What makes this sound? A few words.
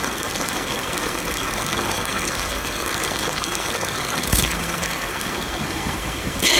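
laughter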